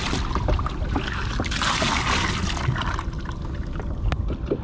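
Water splashing and trickling around a kayak in two surges, over a low wind rumble on the microphone, with one sharp click about four seconds in.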